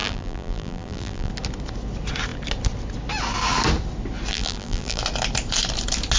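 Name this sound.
card pack wrapper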